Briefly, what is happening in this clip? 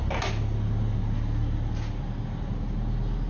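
Objects handled on a wooden workbench: a thump as a 12 V battery is set down.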